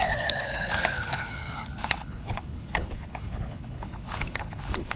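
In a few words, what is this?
toy fire truck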